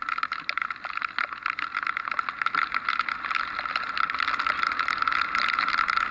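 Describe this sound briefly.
Dense crackle of raindrops hitting a motorcycle-mounted camera, over a steady hiss of wind and wet road from the ride.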